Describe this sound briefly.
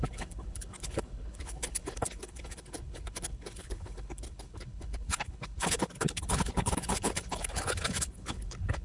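Hands and tools working on an amplifier circuit board, with scattered small clicks and knocks.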